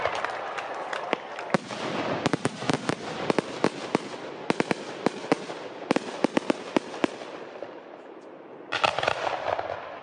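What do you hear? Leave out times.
Fireworks crackling and banging: many sharp pops in dense volleys, with a few louder bangs among them.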